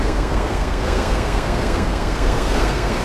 Sound effects > Other
250801 195708 PH Ship travelling in the seas
Ship travelling in the seas. (Take 1) I made this recording on a ferryboat travelling between Calapan city and Batangas city (Philippines), pointing the recorder to the bow of the ship. One can hear the sea waves on the hull, and the engine/machinery of the ship in the background. Recorded in August 2025 with a Zoom H5studio (built-in XY microphones). Fade in/out applied in Audacity.
ferry, field-recording, motorboat, ship, travelling, trip, water